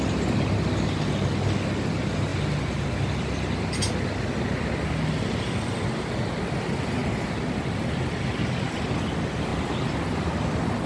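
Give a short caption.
Steady low rumble of distant road traffic.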